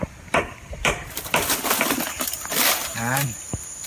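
Machete chopping into bamboo stems: a run of sharp strikes about every half second.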